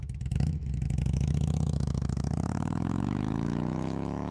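Motorcycle engine running with a rapid pulsing beat, its pitch climbing steadily through the second half as the engine speeds up.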